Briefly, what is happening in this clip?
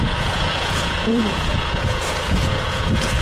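Hands rummaging through the contents of a dumpster, handling a pillow, a jacket and loose newspapers and flyers, with a few short knocks from the handling. A steady low rumble runs underneath.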